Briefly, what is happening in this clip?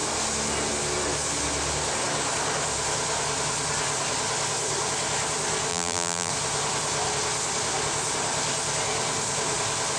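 Compressed-air paint spray gun hissing steadily as paint is sprayed onto a steel chassis frame.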